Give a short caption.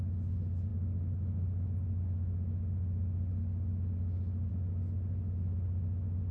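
Inside a diesel Avanti West Coast train running at speed: a steady low drone and rumble of engine and wheels on rail, unchanging throughout.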